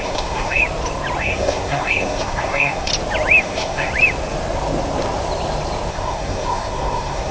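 A bird calling: a string of about seven short, arched whistled notes, evenly spaced at a little over one a second, which stops about halfway through, over a steady background hum.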